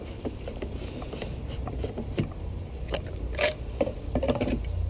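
Plastic gasoline can being handled as its flexible spout is twisted off: scattered clicks and knocks of plastic, the loudest about two thirds of the way through, over a low steady rumble.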